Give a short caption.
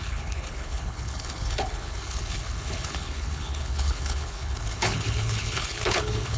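Chicken wings sizzling on the grate of a charcoal grill, with scattered sharp pops.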